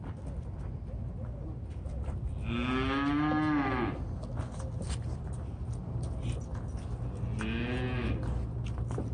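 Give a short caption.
Cattle mooing: three long, pitch-bending moos.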